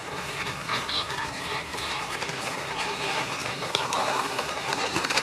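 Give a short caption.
Children's voices shouting and calling across a youth football match.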